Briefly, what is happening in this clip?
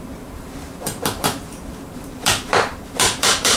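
Shoemaker's hammer tapping on a shoe held on the lap: a few light taps.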